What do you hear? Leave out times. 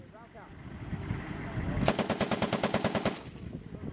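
Belt-fed machine gun firing three bursts of rapid, evenly spaced shots.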